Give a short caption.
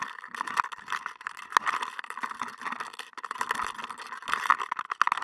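Rapid, irregular clicking, rattling and scraping of an underwater action-camera rig on a jig fishing line, knocking about as cod strike and tug at the jig.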